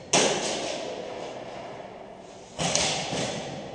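Airsoft gunfire in an exchange of shots, with BBs smacking into the plywood walls. It comes as two sudden loud bursts, about half a second and two and a half seconds in, each a clatter of hits that tails off over a couple of seconds.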